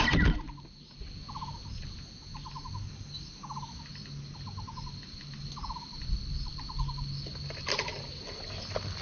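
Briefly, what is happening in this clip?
The motors of a GEPRC Cinelog 35 FPV drone whirring.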